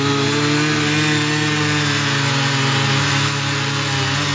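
Small petrol engines of mini rotary cultivators running together under load as their tines churn the soil, a steady drone of at least two engines at slightly different pitches, one of which sags a little in pitch.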